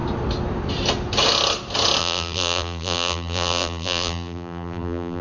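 Pneumatic wrench run in about six quick bursts on a bolt at the exhaust pipe flange, after a few light clicks.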